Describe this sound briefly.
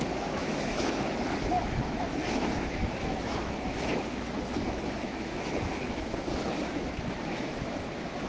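A large crowd wading and splashing through shallow muddy water while plunging bamboo basket fish traps, a steady dense wash of splashing with wind on the microphone.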